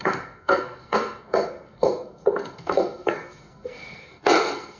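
A spatula scraping cake batter from a mixing bowl in repeated short strokes, about two a second, with one louder stroke near the end.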